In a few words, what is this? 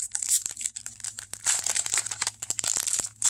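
foil wrapper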